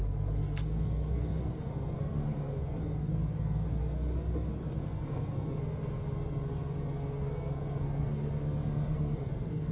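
Semi truck's diesel engine running, heard from inside the cab as the truck moves off: a steady low rumble, with one sharp click about half a second in.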